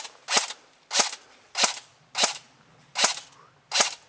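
Airsoft gun firing seven single shots in steady succession, each a sharp crack, a little under a second apart.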